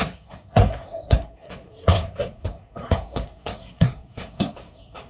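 Football being kicked up and juggled on the feet: a run of dull thuds at uneven intervals, roughly two a second.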